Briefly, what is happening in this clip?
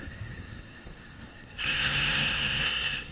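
Scuba diver breathing underwater through a regulator.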